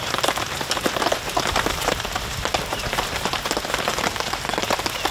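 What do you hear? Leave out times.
Rain falling: a steady hiss with many irregular taps of drops hitting surfaces.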